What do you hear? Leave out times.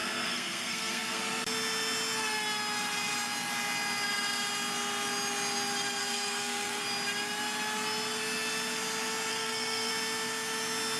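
Router spindle on a CNC router cutting slots into a hardwood board, a loud steady whine that shifts a little in pitch as the bit takes and loses load, over the rush of a shop vac pulling the chips out through the dust shoe.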